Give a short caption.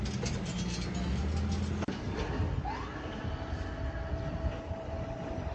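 Low steady machinery hum with a few light metallic clinks.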